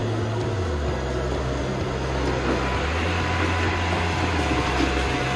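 Ecovacs Deebot N79S robot vacuum running steadily, its motor and brushes humming as it drives across a small throw rug and off it without getting caught.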